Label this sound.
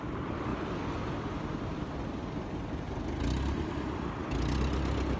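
tractor engine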